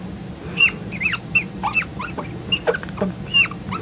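Marker squeaking on a glass lightboard as it writes: a run of faint, short squeaks, each dropping in pitch.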